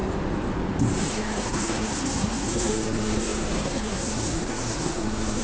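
Chalk being wiped off a chalkboard with an eraser, in quick back-and-forth rubbing strokes. It starts with a light knock about half a second in and stops just before the end.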